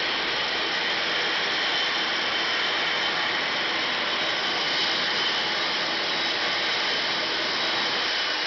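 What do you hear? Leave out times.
Dash 8 Q300's Pratt & Whitney PW123 turboprop engines running with a loud, steady whine.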